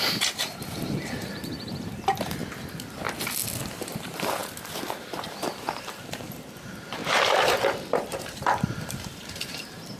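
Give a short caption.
Pieces of split firewood knocking and clattering as they are set down by hand and stacked around a small fire, with shuffling and footsteps on gravelly dirt. A handful of sharper knocks stand out.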